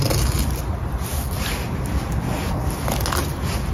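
Fillet knife slicing along a perch on a wooden cutting board, in a few short cutting strokes.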